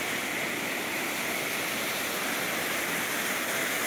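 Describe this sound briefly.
Ocean surf on a beach.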